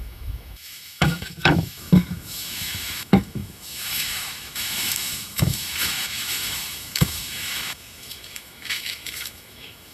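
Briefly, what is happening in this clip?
Handling sounds of steamed buns being served.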